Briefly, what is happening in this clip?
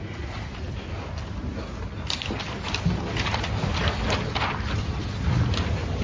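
Pause between movements of a symphony in a concert hall: faint rustling, shuffling and scattered small clicks from the audience and resting orchestra over a steady low hum.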